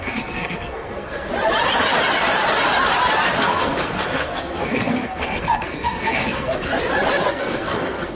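Studio audience laughing, swelling about one and a half seconds in and then carrying on in smaller waves.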